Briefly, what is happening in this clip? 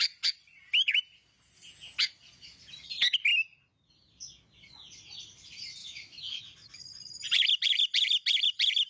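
Sooty-headed bulbul (kutilang) singing busily.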